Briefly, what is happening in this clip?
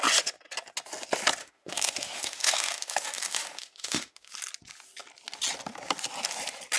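Trading card pack wrappers from a 2022 Select football hobby box being torn open and crinkled by hand, in repeated bursts of rustling and tearing with short pauses between them.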